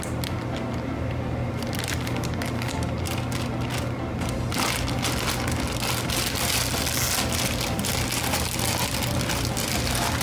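Plastic balloon packaging bag crinkling as it is handled and opened and the latex balloons are pulled out. The rustling is a dense, irregular crackle that gets busier about halfway through.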